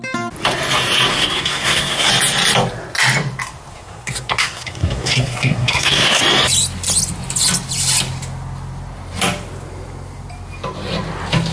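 Knife blade scraping and cutting through cured silicone sealant along the glass seams of a glass tank, in a series of irregular scraping strokes that thin out for a few seconds past the middle.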